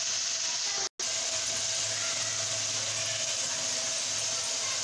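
Potato fries deep-frying in hot oil in a kadhai, a steady sizzle of bubbling oil, with the fries browning near the end of frying. A faint steady hum runs underneath, and the sound cuts out for an instant about a second in.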